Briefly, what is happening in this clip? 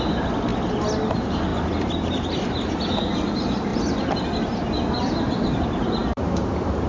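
Small songbirds calling in a pine forest: a busy run of short, high chirps over a faint steady hiss.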